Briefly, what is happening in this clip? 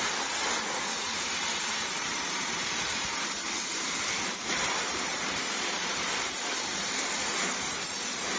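Abrasive blasting nozzle firing white corundum (white fused alumina) grit at a steel frame: a loud, steady hiss of the blast jet, with brief small dips now and then.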